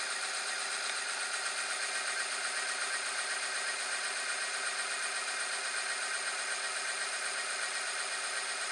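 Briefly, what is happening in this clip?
Electric motor of an oil film strength tester running steadily, its rotating roller rubbing against a test sample under a weighted lever in hot engine oil: an even mechanical whir with many steady tones. Running on means the oil film is still holding under the load.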